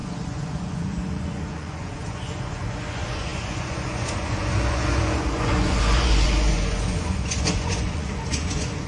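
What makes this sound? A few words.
traffic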